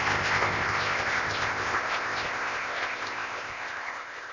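Crowd applauding, the clapping fading gradually away toward the end.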